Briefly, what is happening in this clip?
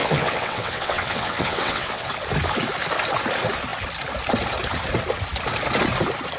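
Continuous, irregular splashing of many fish, red-bellied piranhas among them, thrashing in shallow water crowded inside a net.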